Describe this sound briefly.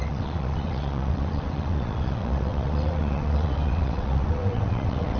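Birds chirping in short, repeated runs of quick high notes over a steady low outdoor rumble.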